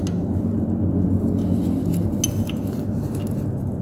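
A few light metallic clinks of an open-end spanner on a rocker arm adjuster lock nut of a Mitsubishi 4M41 diesel's valve gear, a pair near the start and another pair about halfway through, over a steady low hum.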